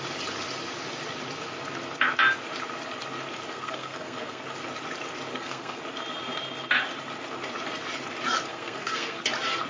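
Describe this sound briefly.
Onion-tomato spice masala sizzling steadily in a kadai just after water has been added to the hot oil, sending up steam.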